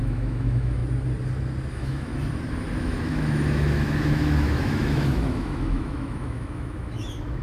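A motor vehicle running and passing by, a steady low engine hum under road noise that swells about halfway through and then fades.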